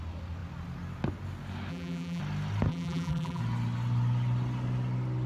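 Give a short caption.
Aerial firework shells going off in sharp bangs.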